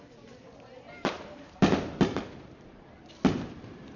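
Four sharp firework bangs, each trailing off with a short echo: three in quick succession in the first half, the last one near the end, over the low talk of a crowd.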